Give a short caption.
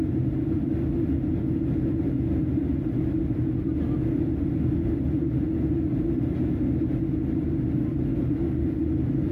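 Steady low drone inside the cabin of a Boeing 737 MAX 9 in flight: its CFM LEAP-1B turbofan engines and the air rushing past the fuselage, holding one level without change.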